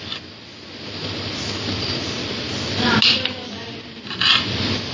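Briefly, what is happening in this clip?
A long kitchen knife slicing through a sponge cake loaf.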